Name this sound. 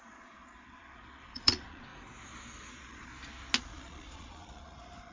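metal tool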